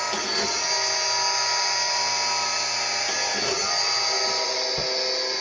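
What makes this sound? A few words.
electric drill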